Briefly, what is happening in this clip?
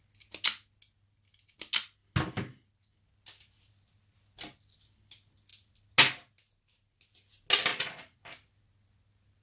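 Self-adjusting wire stripper snapping shut as it cuts and strips insulation from electrical wires.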